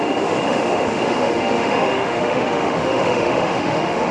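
McDonnell Douglas MD-83's rear-mounted Pratt & Whitney JT8D turbofans running at taxi power: a steady jet roar with a thin high whine above it.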